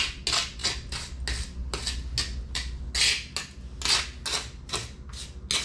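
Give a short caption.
Small steel trowel scraping and smoothing wet cement mortar over a patch in a tiled floor, in short repeated strokes.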